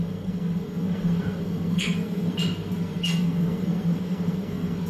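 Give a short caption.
Indian ringneck parakeet calling.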